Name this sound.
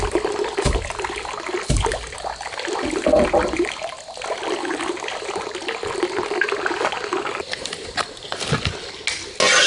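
mortar and pestle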